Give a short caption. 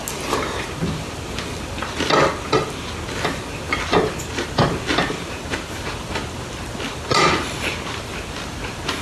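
Eating with the hands from a ceramic plate: scattered small clicks and clinks of fingers, food and dishware.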